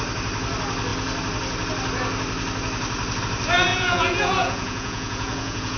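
Steady low hum of an idling engine running throughout, with a man's voice calling out loudly about four seconds in.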